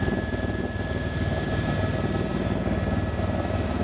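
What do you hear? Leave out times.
Helicopter in flight heard from inside the cabin: a steady high turbine whine over a constant low rotor rumble.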